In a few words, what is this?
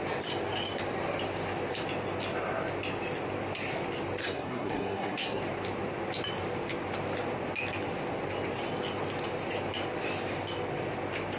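spoon and bowl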